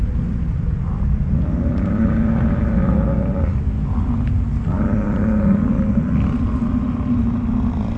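Bull American bison bellowing in the rut: two long, deep roars of about two seconds each, over a steady low rumble.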